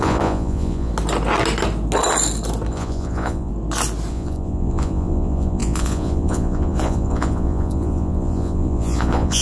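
A scatter of light clicks and small metallic clinks, a few of them sharp, over a steady quiet background.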